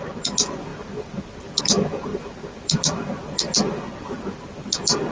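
Light, sharp clicks, mostly in close pairs and spaced irregularly about a second apart, from fingertip taps on an iPad's screen.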